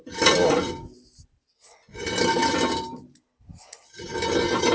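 Truck brake drum being worked onto the hub over the brake shoes: three scraping strokes of metal rubbing on metal, about two seconds apart, each with a faint ringing note.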